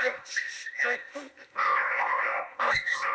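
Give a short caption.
A dog barking and whining at a stray cat it has cornered, in a run of about half a dozen loud calls whose pitch rises and falls.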